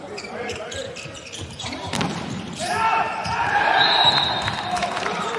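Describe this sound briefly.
Volleyball rally in an arena: the ball is struck again and again in sharp slaps and thuds.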